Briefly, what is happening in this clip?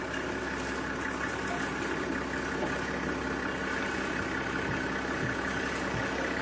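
Safari game-drive vehicle's engine idling steadily, a low, even hum.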